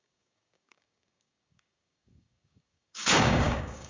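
A single very loud shot from a tripod-mounted heavy weapon fired inside a small concrete room, bursting in suddenly about three seconds in and echoing as it dies away over a second or more. A few faint clicks from handling the weapon come before it.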